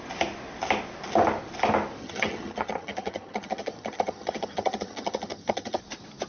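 Kitchen knife chopping green onions on a cutting board: a run of sharp taps, spaced at first and quickening to about four or five a second from about two seconds in.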